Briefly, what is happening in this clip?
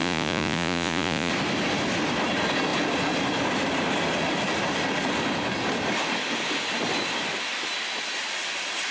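Train passing close by, its wheels clattering over the rail joints in a steady loud rush.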